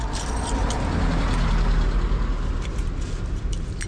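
A car driving past, its engine rumble and tyre noise rising to a peak about one and a half seconds in and then fading, with a few light clicks close by.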